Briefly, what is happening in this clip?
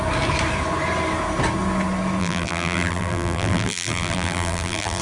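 Brass fitting machining machine running under coolant spray.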